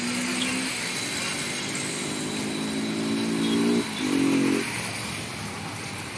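Road traffic passing: motor vehicle engines run steadily, their pitch rising slightly, over a constant traffic hiss. Near the middle the engine note cuts off abruptly and comes back briefly louder.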